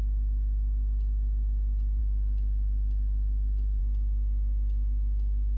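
Steady low electrical hum, with faint light ticks recurring unevenly about one or two times a second.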